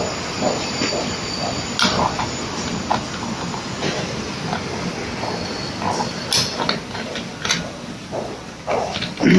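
A few sharp metallic clicks spaced seconds apart as hands work the metal parts of a pad printing machine's ink cup mount, then a louder, duller knock near the end.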